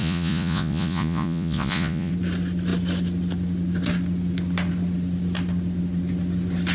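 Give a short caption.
Paper being folded and creased by hand, soft rustling with scattered clicks and taps, over a steady low hum.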